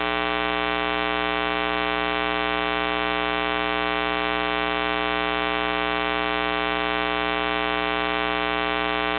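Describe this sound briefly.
Steady electrical mains hum with a buzzy stack of overtones that never changes, picked up on a security-camera recorder's audio line rather than any sound from the street.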